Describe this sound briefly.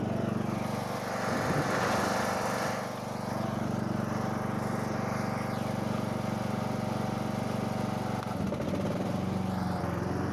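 Ride-on lawn tractor's engine running steadily while mowing grass.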